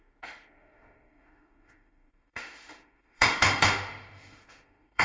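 A plastic spatula and cutting board knock against a stainless steel bowl as chopped onion is scraped off the board into it. Separate sharp knocks come early on, then a quick run of three about three and a half seconds in and one more near the end.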